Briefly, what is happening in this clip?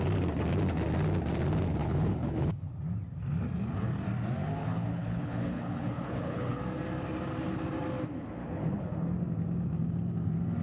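A supercharged, alcohol-injected 532 cubic inch big-block Ford V8 in a drag pickup, running loud and being revved up and down. It comes in several edited takes that change abruptly.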